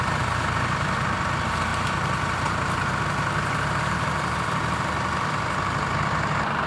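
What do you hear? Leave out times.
A four-wheel-drive's engine idling steadily.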